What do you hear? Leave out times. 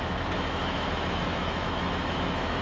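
Peterbilt 362 cabover truck's diesel engine running steadily with road noise.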